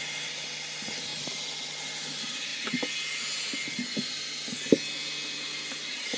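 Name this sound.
hair dryer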